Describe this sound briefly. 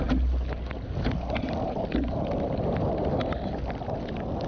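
Gusty wind buffeting the microphone in strong gusts, over the splashing and slapping of choppy waves against a canoe as it is paddled through rough water.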